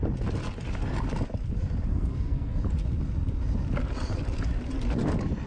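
Mountain bike descending a dirt singletrack: wind buffeting the action camera's microphone as a steady low rumble, with the tyres on dirt and the bike rattling and clicking over bumps.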